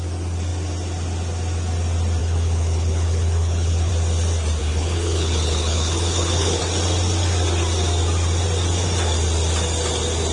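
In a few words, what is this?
truck engine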